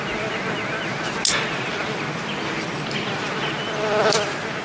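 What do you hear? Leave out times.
A housefly buzzing in short, wavering stretches as it flies about, with several sharp clicks of wooden chopsticks snapping shut as they try to catch it.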